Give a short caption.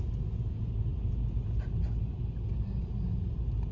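Low, steady rumble of a car driving slowly, heard from inside the cabin.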